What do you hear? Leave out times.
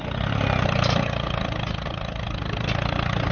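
A small engine running steadily with a fast, even firing beat, as on a miniature homemade tractor.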